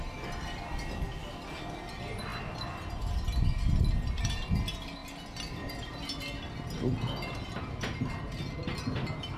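Hanging shell wind chimes, flat round shell discs and strands of small shells, clinking and tinkling as the breeze stirs them. A low rumble swells about three and a half seconds in.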